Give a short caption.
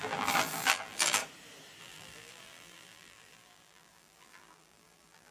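Steam locomotive firebox door being shut.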